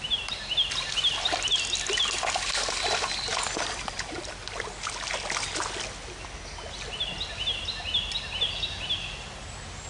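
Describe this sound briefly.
Small trout stream running.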